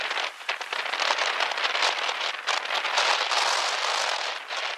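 Steady crackling hiss of splashing water, swelling and fading every second or so.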